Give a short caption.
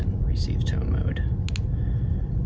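Keypad buttons of a Baofeng UV-5R handheld radio clicking as they are pressed to scroll through its menu settings, some in quick runs and some singly, over a steady low background rumble.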